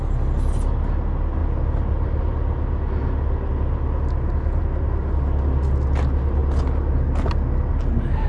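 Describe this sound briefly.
Heavy truck's diesel engine idling steadily.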